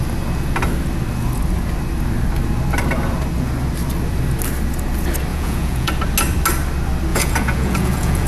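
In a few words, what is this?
spring tester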